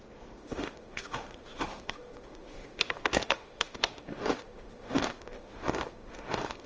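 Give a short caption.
Frozen matcha shaved ice being bitten and crunched in the mouth.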